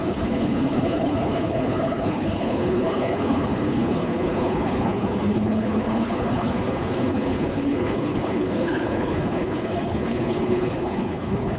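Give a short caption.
Berlin S-Bahn class 480 electric multiple unit pulling out of an underground station: its traction motors whine, rising slowly in pitch as it accelerates, over the rumble of its wheels on the rails.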